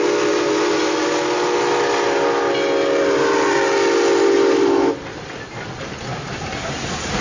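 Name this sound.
steam whistle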